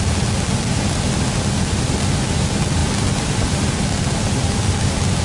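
Steady hiss from an aircraft headset intercom, with the single-engine piston airplane's engine droning faintly underneath at low taxi power.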